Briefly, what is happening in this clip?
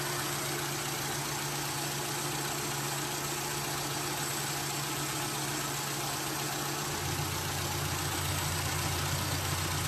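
Carbureted Suzuki Esteem 1.3-litre four-cylinder engine idling steadily after a rebuild with new oversize pistons and rings.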